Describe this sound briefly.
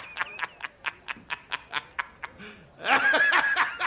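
A person laughing high-pitched: a held squeal.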